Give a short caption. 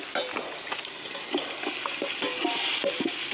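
Hot oil and spices sizzling in a steel pot as raw chicken pieces are scraped in from a steel bowl and stirred, with repeated sharp clanks of a metal spoon against the steel.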